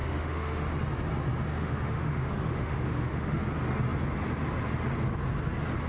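Steady engine drone and tyre-on-road noise of a car driving at cruising speed, heard from inside the cabin.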